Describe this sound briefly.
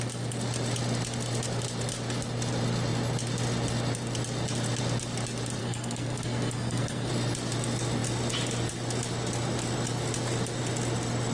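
Steady hum of the sorting machine's vibratory feeder, with a rapid, irregular patter of white wheat kernels ticking as they are fed down through the chute.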